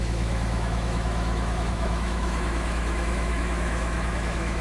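Passenger boat's engine running steadily, a loud low drone heard from on board.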